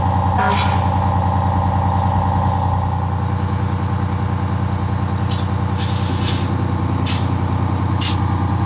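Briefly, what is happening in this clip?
Detroit Diesel 6V92 two-stroke V6 diesel engine of a fire engine idling steadily, heard close to its side exhaust outlet.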